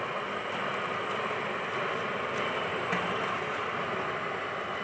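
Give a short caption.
Sponge dosas sizzling in butter on a hot flat griddle: a steady, even hiss.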